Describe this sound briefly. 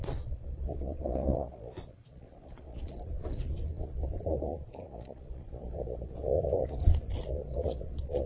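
Soft rustling and bumping as a cat paws and bites at a dangled jelly snake on bedding, broken by about eight brief bursts of light metallic jingling.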